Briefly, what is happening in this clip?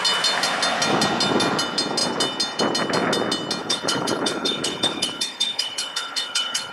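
Railway grade-crossing warning bell ringing steadily with rapid, even strokes.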